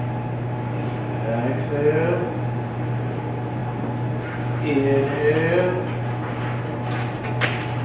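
Brief, low voices talking in snatches over a steady low hum, with one sharp click a little after seven seconds in.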